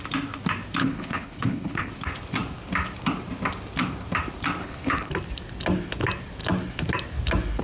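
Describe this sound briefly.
Hand-operated hydraulic pump being stroked.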